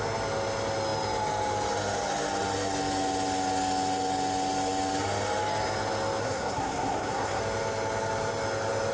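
Upgraded electric fuel pump for a Kawasaki Ninja H2 running steadily with a whine, pumping against fuel pressure raised by boost on a rising-rate regulator while drawing about 11 to 13 amps. Its pitch drops slightly about two seconds in and comes back up about five seconds in.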